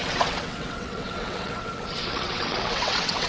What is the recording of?
Soundscapes > Nature
Panormos Bay early morning atmosphere, boats, seashore
Early morning field-recording in Panormos Bay, Tinos, Greece. Fishermen can be heard starting their motors as they're setting out to sea to collect the nets they cast the night before. Some birds and the occasional rooster can be heard as well. This 16-bit recording was captured using an Olympus LS-11 linear PCM recorder.
Bay, beach, boats, fishermen, lapping, Mediterranean, motors, Panormos, roosters, sea, shore, surf, water, waves